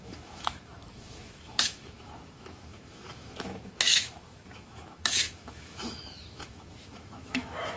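A metal spoon scraping and clinking against a stainless steel plate while scooping up rice, in a few sharp, brief strokes spread over several seconds.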